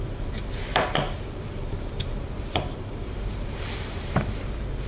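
A few light clicks and taps from a small plastic Aqara door and window sensor being handled and set down on a table, about five in all, spread irregularly.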